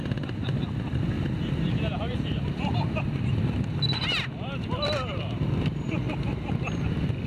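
A child's high-pitched voice calling out twice, about three and a half and four and a half seconds in, over a steady low rumble.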